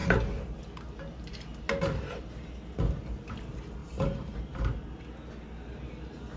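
Wooden spatula stirring a thick chicken curry in a frying pan, knocking against the pan about five times, then going quieter.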